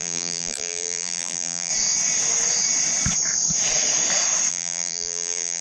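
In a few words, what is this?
insects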